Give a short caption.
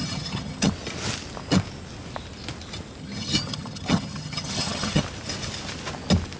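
A hand tool striking and scraping into earth and stones.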